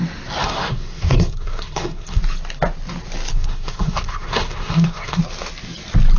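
Cardboard trading-card hobby box being torn open at its top flap, with scattered tearing and crinkling. There is a dull thump late on.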